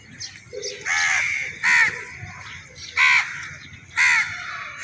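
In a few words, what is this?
crow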